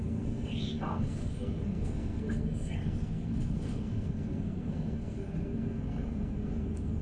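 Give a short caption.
Interior sound of a 2019 MAN 18.310 city bus with its MAN E2866 straight-six CNG engine and Voith automatic gearbox, running with a steady low drone. Short rattles and clicks from the bodywork come and go throughout.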